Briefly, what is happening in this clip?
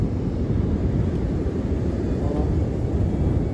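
Steady rumble of wind buffeting the microphone over surf breaking on the beach.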